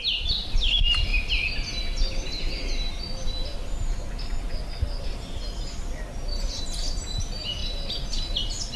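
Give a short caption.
Small birds chirping and twittering over a steady background hiss.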